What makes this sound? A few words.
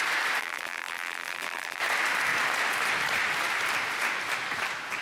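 applause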